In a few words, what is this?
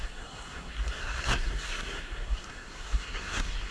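fish splashing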